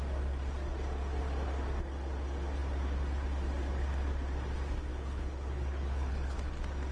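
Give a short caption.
Van engine idling, a steady low rumble with road-noise haze.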